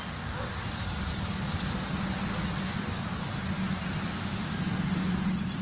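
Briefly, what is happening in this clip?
Outdoor background noise.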